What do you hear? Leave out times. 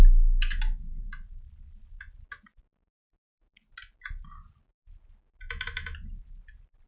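Computer keyboard keys being pressed in scattered, irregular clicks.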